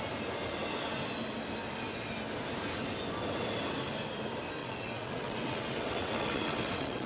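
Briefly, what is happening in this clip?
Double-stack intermodal freight train's container well cars rolling past close by: a steady loud rumble and clatter of steel wheels on the rails, with thin high-pitched wheel squeal wavering throughout.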